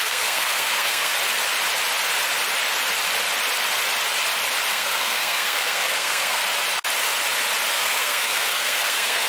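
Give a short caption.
Water pouring over a weir's straight lip into churning white water: a steady, hissing rush.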